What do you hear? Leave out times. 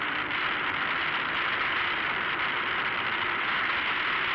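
Loud, steady engine and wind noise from a dirt-track speedway car, heard through its own onboard camera, with little change in pitch as the car runs at an easy pace off the track.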